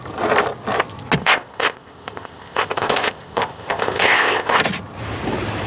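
Cast net being gathered and loaded by hand for a throw, its lead weights clicking and rattling in irregular clusters.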